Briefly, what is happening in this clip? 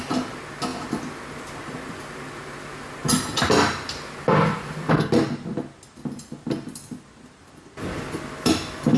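Irregular small metal clicks and light knocks as screws are fitted and tightened into the steel-tube frame of a balance ball chair stand, the tubes and rings clinking as they are handled.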